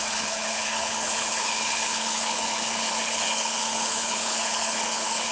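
Electric hot air gun running steadily: a loud, even rush of blown air over a steady motor hum, heating the bicycle frame tubes to dry them off.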